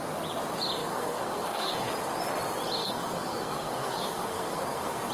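Outdoor natural ambience: a steady soft hiss with short, high chirps repeating about once a second from a small bird or insect.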